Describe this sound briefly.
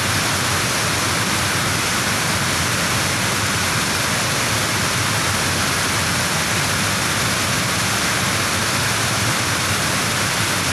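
Steady, unbroken rushing of flowing water, an even hiss across all pitches that does not change.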